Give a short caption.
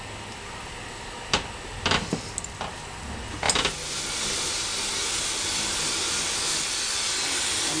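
Metal knocks and clanks at the firebox door of oil-burning steam locomotive McCloud #25 as a burning rag is put in to light the fire.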